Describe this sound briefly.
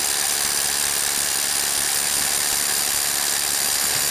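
Ryobi One+ P223 brushless SDS Plus rotary hammer drilling a 3/4-inch masonry bit into limestone, running steadily under load.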